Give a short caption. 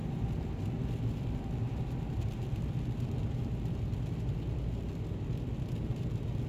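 Steady cabin drone of a vehicle cruising at highway speed: a low engine hum under the rumble of tyres on wet, slushy pavement.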